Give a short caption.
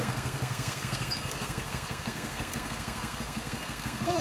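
Honda Super Cub with a 75cc bored-up four-stroke single and Takegawa exhaust being kick-started.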